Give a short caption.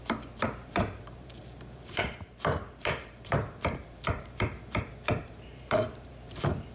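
Kitchen knife slicing mushrooms on a wooden cutting board.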